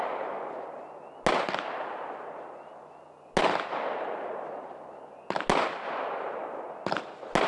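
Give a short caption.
Firework cake, the 'Rock and Roll' cake by Fantasy Fireworks, firing shot after shot.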